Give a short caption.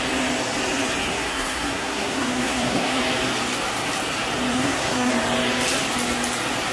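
Shark Navigator upright vacuum running on carpet.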